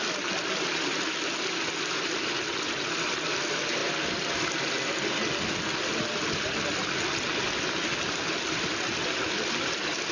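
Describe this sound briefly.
Steady rushing of running water, even and unbroken, with faint distant voices underneath.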